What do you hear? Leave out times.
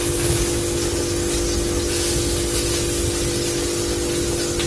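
Plantain, vegetables and whole red snapper frying in oil in a pan, a steady sizzling hiss, over a constant low hum.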